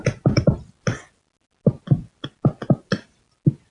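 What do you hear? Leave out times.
A stylus tapping on a touchscreen with each handwritten stroke.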